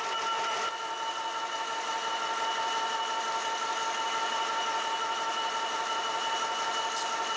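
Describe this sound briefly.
Freight train headed by a DB Cargo Class 66 diesel locomotive running through the station, its wagon wheels ringing with several steady high-pitched squealing tones over a running rumble.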